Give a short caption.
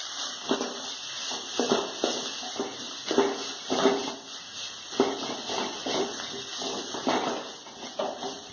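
Steel spoon scraping and knocking against a steel kadai as boiled, mashed potato is stirred and mashed into fried onion masala, over a steady hiss.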